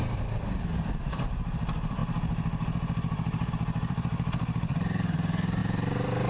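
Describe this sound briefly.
Kawasaki Ninja 650's parallel-twin engine running as the bike rides along, heard close from a tank-mounted camera with wind rush.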